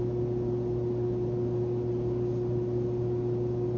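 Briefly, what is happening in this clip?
Steady machine hum from room equipment, with one held mid-pitched tone over a low drone.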